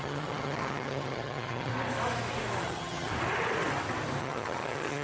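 Mountain bike riding along the track: tyre and rolling noise over a steady low hum, with a louder rush of noise about three and a half seconds in.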